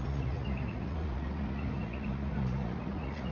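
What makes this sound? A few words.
engine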